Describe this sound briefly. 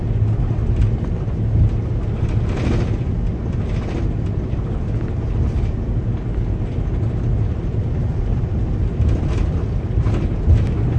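Steady low cabin hum of an Airbus A330-300 taxiing, its Rolls-Royce Trent 700 engines at low power, with scattered soft knocks as the wheels roll over the taxiway.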